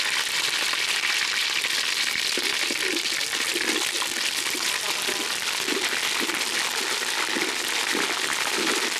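Rice grains sizzling as they fry in hot oil in an aluminium pot: a steady hiss with fine crackling throughout, while a metal spatula stirs them.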